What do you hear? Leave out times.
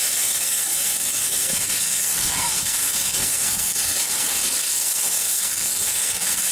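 Steady loud hiss of steam from a steam locomotive.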